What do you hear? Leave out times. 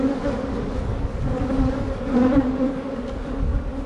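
Honeybees buzzing around an open hive in a steady hum.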